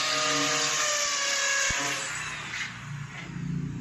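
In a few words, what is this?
power tool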